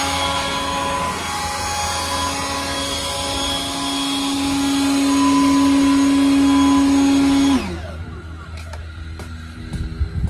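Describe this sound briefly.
Handheld cordless leaf blower running with a steady high whine, getting louder and quieter as it is swung around.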